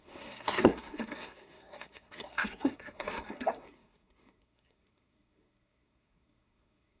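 Rustling and crinkling of honeycomb kraft paper packing in a cardboard box as a hand rummages through it and pulls out a small plastic tube, with a few sharp knocks, the loudest about half a second in. The handling stops about three and a half seconds in.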